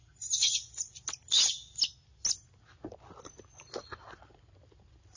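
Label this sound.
animal calls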